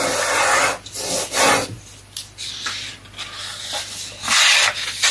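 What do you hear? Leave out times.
A sheet of paper being folded in half and creased by hand: faint rustling and rubbing in short, scattered bursts.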